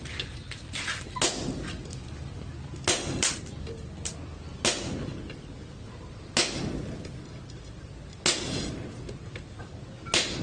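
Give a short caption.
Sledgehammer blows on a hot-cut chisel held in tongs, cutting across a red-hot leaf spring on an anvil.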